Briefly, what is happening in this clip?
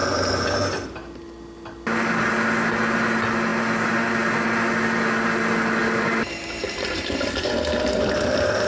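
Countertop nut-milk maker's motor whirring as it blends nuts and water, in several separate stretches cut apart by edits.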